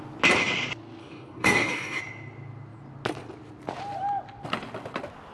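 BMX bike clanking on hard ground: two loud, sharp impacts about a second apart, each leaving a short metallic ring, then a weaker knock and a few light clicks near the end.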